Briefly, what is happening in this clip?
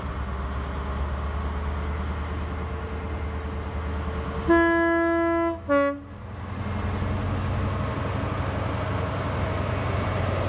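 InterCity 125 High Speed Train passing at speed behind its Class 43 diesel power car, with a steady engine drone.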